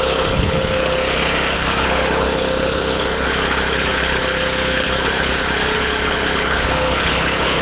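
Small portable gasoline generator engine running steadily at its governed speed with no load, fuelled by gasoline alone.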